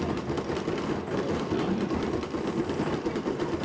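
Steady, loud clattering din of a busy arcade room, a low rumble under many quick rattling clicks.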